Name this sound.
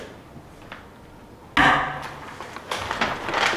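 knock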